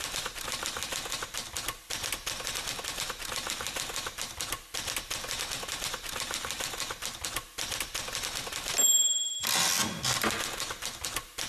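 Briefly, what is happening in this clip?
Manual typewriter keys clacking in fast, uneven strokes.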